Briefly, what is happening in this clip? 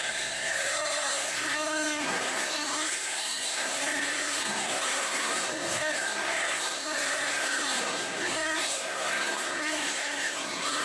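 Nitro (glow-fuel) two-stroke engine of a 50-size Compass 3D Plus RC helicopter running at high revs in aerobatic flight. Its pitch keeps dipping and recovering as the load changes.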